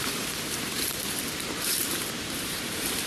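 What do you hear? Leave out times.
Footsteps through forest undergrowth, with rustling and scattered crackles of dry leaves and twigs underfoot.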